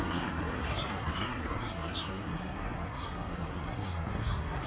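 A songbird up in a street tree singing a string of short, quick downward-slurred chirps, a few each second, over a steady background of city traffic.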